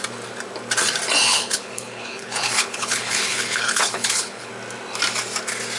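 Paper cupcake liners rustling and lightly tapping as they are set one at a time into a metal muffin tin, with scattered short clicks and rattles.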